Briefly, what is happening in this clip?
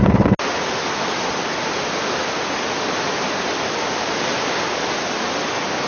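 Helicopter cabin noise.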